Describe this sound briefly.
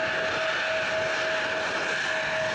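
Embraer 175 jet's twin General Electric CF34 turbofan engines running.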